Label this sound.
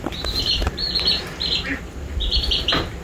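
chirping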